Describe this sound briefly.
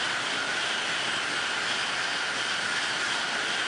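German ICE high-speed train passing at about 248 km/h.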